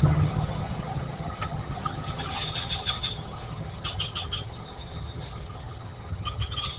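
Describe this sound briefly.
Insects droning steadily at a high pitch, with other insects chirping in short repeated trills.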